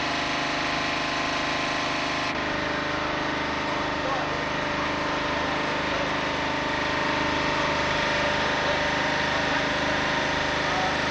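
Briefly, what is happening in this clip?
Steady hum of an engine running.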